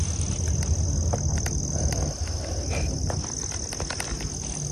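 Insects in the woods, crickets or katydids, keeping up a steady high-pitched drone, with scattered soft ticks and snaps under it and a low rumble.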